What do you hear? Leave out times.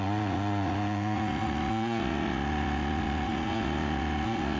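Datsu TR 555 brush cutter's small two-stroke engine running on the bench.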